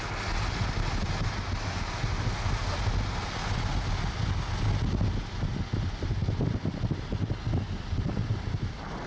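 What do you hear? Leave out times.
Strong wind buffeting the microphone: a loud, gusty rumble with a rushing hiss over it.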